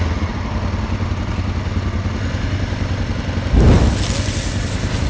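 Honda NX250's single-cylinder four-stroke engine idling with a steady low pulse, freshly started. About three and a half seconds in, a short loud burst breaks in.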